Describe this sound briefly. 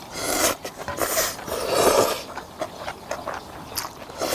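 Several people slurping cold noodles and broth in repeated noisy bursts, with chewing in between.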